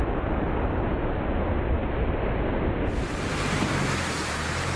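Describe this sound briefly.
Jeep Wrangler working along an off-road trail, its engine revving up and easing off several times, with scattered sharp clicks and knocks from the tyres on rough ground.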